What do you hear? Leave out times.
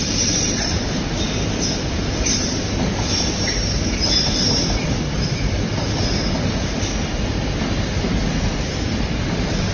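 Container freight train's wagons rolling past with a steady, loud rumble of wheels on rail, broken now and then by short high-pitched squeals.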